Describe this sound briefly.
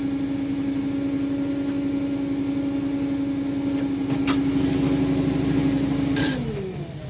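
A truck engine runs steadily with a constant whine.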